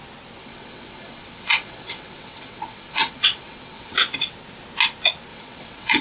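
About half a dozen faint, irregular small clicks and taps of metal tweezers and small parts against a 1:18 scale diecast model car body, over near silence.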